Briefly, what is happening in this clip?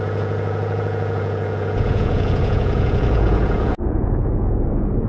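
Ford Mustang doing a burnout: the engine is held at high revs while the rear tyres spin, heard in a few cut-together clips.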